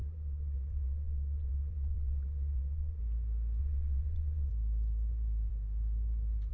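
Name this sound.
car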